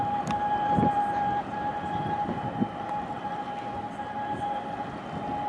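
A steady, high-pitched single-note warning tone, like an alarm siren held on one pitch, sounds continuously over background port noise. Dull clanks come about half a second in and again about two and a half seconds in.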